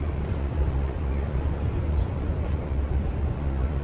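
Outdoor background noise: a steady low rumble with no distinct single event.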